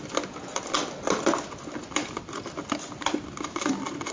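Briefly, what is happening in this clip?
Gerbil gnawing and tearing at the edge of a cardboard box.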